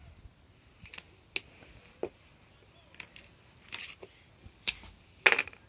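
Scattered light clicks and knocks of plastic whiteboard markers and their caps being picked up, knocked together and handled, the loudest knock about a second before the end.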